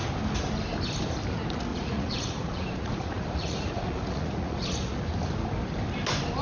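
Footsteps at a steady walking pace, a soft shoe scuff about every two-thirds of a second, over a faint low hum of street background. Two sharp clicks about half a second apart near the end.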